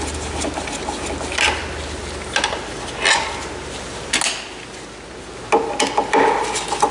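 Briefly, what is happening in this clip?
Scattered sharp clicks and taps of a screwdriver and small metal parts knocking against the metal housing of a diesel coolant heater as it is taken apart and screws are backed out.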